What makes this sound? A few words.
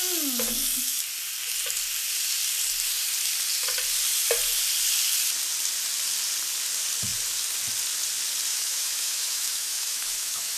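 sizzling meat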